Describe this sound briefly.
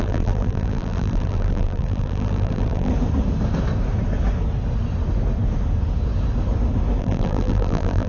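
Loaded container cars of a freight train rolling past: a steady rumble of steel wheels on the rails, with faint repeated clicks.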